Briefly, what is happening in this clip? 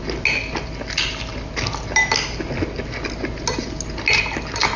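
Wooden chopsticks clicking and scraping against a ceramic bowl of rice noodles, in many short, irregular clicks.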